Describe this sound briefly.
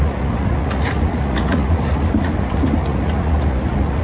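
Steady low street rumble, with a few light wooden knocks and clacks as a noren curtain rod is set over a doorway and a small wooden sign is hung up.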